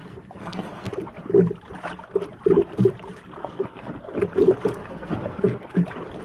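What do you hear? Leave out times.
Water sloshing and slapping against the hull of a small outrigger fishing boat, with many irregular knocks and bumps.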